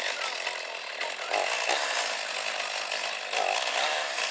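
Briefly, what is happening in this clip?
Two-stroke petrol chainsaw running, its engine revving up and down.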